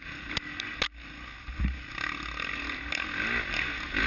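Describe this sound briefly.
Dirt bike engine revving up and down under the rider, heard from a helmet camera with some wind noise.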